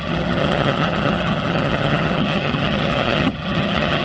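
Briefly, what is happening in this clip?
John Deere 710D backhoe's 5.9-litre six-cylinder turbo diesel running steadily at working speed while the hydraulics swing and dig with the backhoe arm and bucket. There is a strong steady low hum throughout.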